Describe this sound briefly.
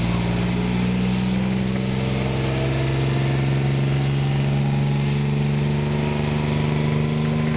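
Diesel engine of a New Flyer D40HF transit bus, heard from on board as the bus pulls away.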